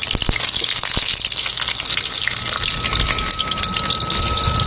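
Garlic cloves, dried chillies and star anise frying in hot oil in a wok, a steady fine crackle and sizzle. A few sharp clicks come in the first second, and a thin steady high tone starts about halfway through.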